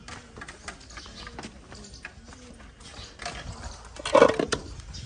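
Cows moving and feeding at a concrete trough, with scattered knocks and clicks, and a steel feed pan being handled. A louder, short clatter comes about four seconds in.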